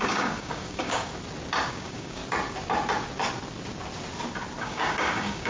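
Screwdriver working screws on the plastic housing of a Maytag upright vacuum: faint, irregular clicks and scrapes, about a dozen short ones spread unevenly.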